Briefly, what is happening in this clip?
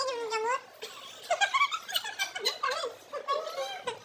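People talking and laughing.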